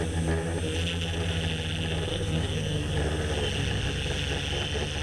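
Motors and propellers of a DJI S800 Evo hexacopter in flight, a steady drone with a high whine, picked up by the GoPro camera carried on the craft.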